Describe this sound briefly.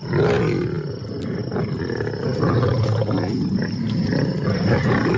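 A pride of lions growling and snarling continuously while they squabble over a carcass as they feed.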